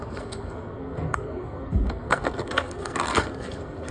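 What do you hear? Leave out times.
Hands handling a plastic faucet stem and other small parts: scattered light clicks and rustling.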